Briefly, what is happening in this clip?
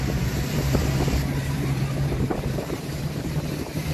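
Pickup truck engine humming with road noise while riding in the open truck bed, wind buffeting the microphone.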